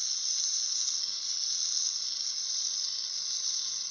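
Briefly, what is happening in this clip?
Jeweller's gas torch flame hissing steadily as it heats a ring's seam to flow the solder.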